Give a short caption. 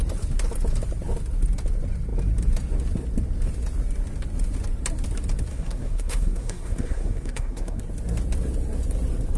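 Steady low rumble of a moving vehicle on the road, with frequent small knocks and rattles scattered through it.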